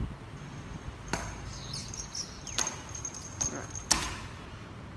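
A few sharp taps and clicks, four in all, the last the loudest, over a faint steady high whine.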